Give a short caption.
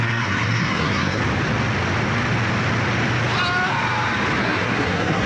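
Waterfall pouring: a steady, dense rush of water that holds unchanged throughout.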